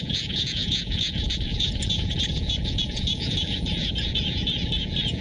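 Dense chorus of frogs calling from flooded rice paddies, a continuous crowd of fast, high-pitched pulsing calls. A low, rough rumble runs underneath.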